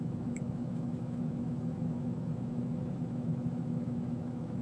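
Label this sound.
room tone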